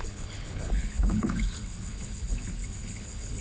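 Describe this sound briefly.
Kayak paddle strokes in calm water: the blades dip, swish and drip, with three dull knocks, about a third, two-thirds and nearly all the way through.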